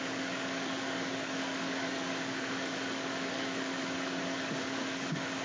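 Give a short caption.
Steady low hum and hiss of room background noise.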